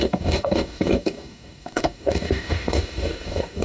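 A screwdriver working the screws of a small plastic LED floodlight's back cover, making irregular light clicks and scratches as the casing is handled.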